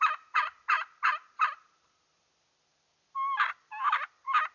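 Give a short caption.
Hen turkey yelps made on a diaphragm (mouth) call: first a few slow, drawn-out notes broken down one at a time.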